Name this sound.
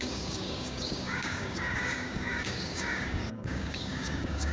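crow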